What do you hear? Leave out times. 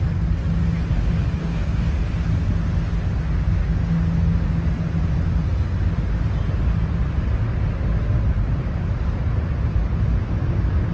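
Steady low outdoor rumble of wind on the microphone and distant city traffic.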